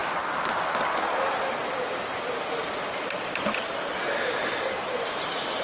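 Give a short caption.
Small birds calling in short, repeated, falling high chirps over a faint, steady outdoor hiss.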